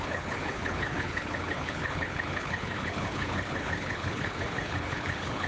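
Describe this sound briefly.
Truck engine idling steadily, a continuous low chugging with no change in speed.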